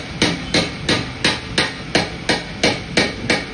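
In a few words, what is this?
hammer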